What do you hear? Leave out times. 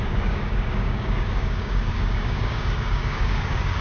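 Semi-truck's diesel engine running with a steady low rumble and road noise, heard from inside the cab.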